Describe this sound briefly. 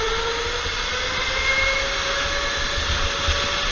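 Electric go-kart motor whining as the kart drives.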